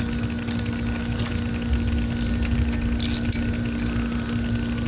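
A few scattered light metallic clinks of a wrench and nuts on the brake bracket bolts as they are fitted and tightened, over a steady low hum.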